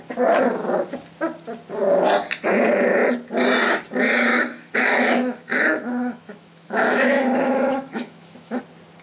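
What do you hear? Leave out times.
Three-week-old Rhodesian Ridgeback puppies play-fighting, growling at each other in a quick run of short growls.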